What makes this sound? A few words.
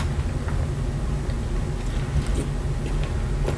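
fork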